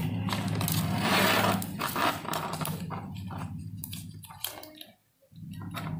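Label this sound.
handling noise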